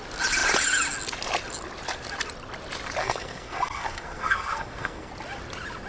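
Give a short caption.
Spinning reel being cranked as a hooked carp is played on the line, scattered small clicks and scratches over a steady rush of river water.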